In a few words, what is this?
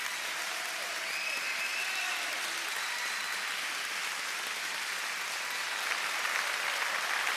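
applause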